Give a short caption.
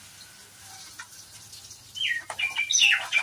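Nias hill myna calling: loud pitched whistles and harsh, rasping calls in bouts.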